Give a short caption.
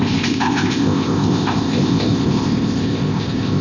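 Steady roar of a high-heat wok burner.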